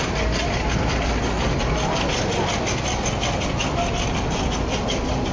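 Shopping cart rolling across a store floor, its wheels rattling in a quick, even clatter over a steady low rumble.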